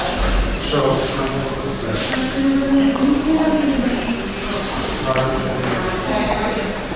otterlo, houtkampweg, kröller-müller museum
in the museum, peopple moving, dutchg voices, a machine sculpture
international soundmap : social ambiences/ listen to the people in & outdoor topographic field recordings